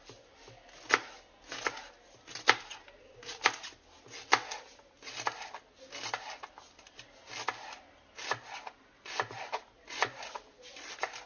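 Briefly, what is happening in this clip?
Kitchen knife chopping taro stalks on a wooden cutting board.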